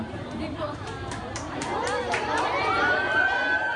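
A small crowd of young women chattering and calling out excitedly, with a few sharp hand claps in the middle. Near the end, one voice holds a long, high-pitched squeal over the others.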